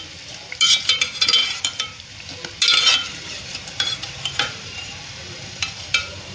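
A metal utensil clinking and scraping against a pan while bread slices fry in ghee, over a faint sizzle. The clinks come in clusters, the loudest about half a second in and about two and a half seconds in.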